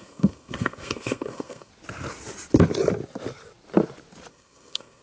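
Cardboard shipping box being opened by hand: flaps folded back and the contents handled, giving a few sharp knocks with soft rustling between them, the loudest knock about three seconds in.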